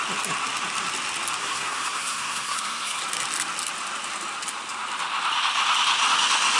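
Model trains running on a layout: a steady whir of small electric motors and wheels on the rails, with faint ticks of the wheels over rail joints. It grows louder about five seconds in.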